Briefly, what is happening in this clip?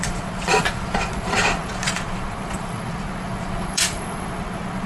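Small hard objects being handled on a desk: a brief rustle.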